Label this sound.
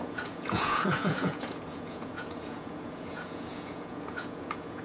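voice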